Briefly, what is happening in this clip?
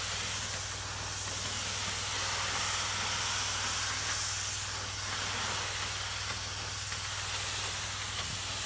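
Pressure washer's high-pressure water jet hissing steadily against roof tiles as the wand is swept across them.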